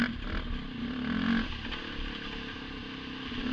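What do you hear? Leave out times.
Honda TRX400EX ATV's single-cylinder four-stroke engine running under the rider, revving up and easing off several times while riding over snow.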